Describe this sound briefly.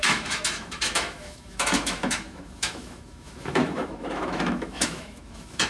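Irregular knocks and clatters of a wire bed cradle being set over a hospital bed and moved into place, its frame bumping the bed, with some rustling of bedding.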